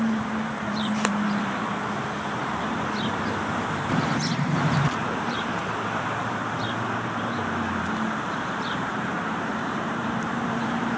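1985 Chevrolet Monte Carlo SS V8 idling steadily, with a few faint bird chirps.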